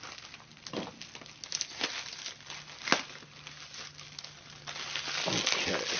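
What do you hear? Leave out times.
Clear plastic bag and bubble wrap crinkling as hands handle and unwrap a wrapped package.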